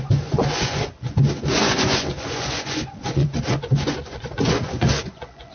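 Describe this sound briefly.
Cleaning a melamine wardrobe: a cloth rubbing over the doors, with frequent knocks and clicks as the doors are opened and handled.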